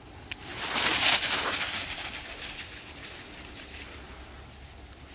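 A sharp metallic click and brief clink of collar hardware as the Walker coonhound is turned loose, then a loud rush of rustling dry leaves as she bolts away, fading over a few seconds.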